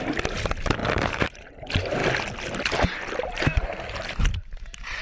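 Water churning, splashing and bubbling around a camera held underwater, with sharp knocks and sloshes throughout.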